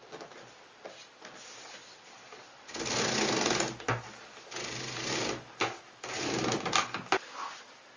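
Flexible corrugated plastic air-conditioner ducts being stretched out and handled, giving a faint crinkling rattle in three short bursts around the middle.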